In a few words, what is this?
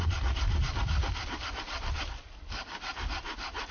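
hand saw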